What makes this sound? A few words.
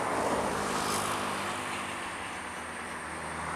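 vehicle engine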